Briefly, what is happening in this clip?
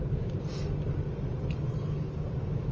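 Car in motion heard from inside the cabin: a steady low engine and road rumble.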